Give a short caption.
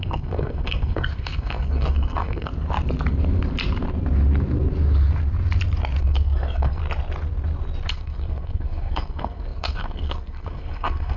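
A person chewing and biting a mouthful of rice and curry close to the microphone: wet chewing with many short, crisp clicks and crunches, over a low rumble.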